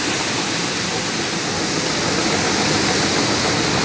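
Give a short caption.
Steady machinery noise with a strong, even hiss, from a running optical colour sorter and the processing-plant machinery around it.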